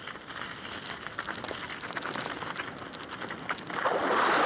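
Mountain bike tyres crunching and crackling over frozen snow and ice, with many small clicks from the bike's rattle. About four seconds in, a louder rush of noise takes over.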